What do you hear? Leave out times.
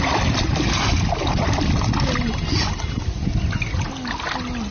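Shallow water sloshing and splashing as people wade through weedy water and push bamboo fish traps down into it.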